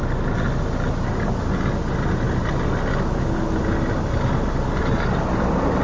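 Scania 124L 420's straight-six diesel engine running steadily at low revs, heard from inside the cab as the truck creeps slowly while manoeuvring.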